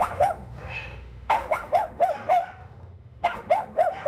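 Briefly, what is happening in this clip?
Pug barking at a visitor who is teasing it, in quick runs of sharp yapping barks separated by short pauses.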